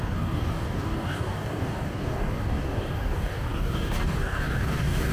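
City street traffic: a steady rumble of passing road vehicles, with one sharp click about four seconds in.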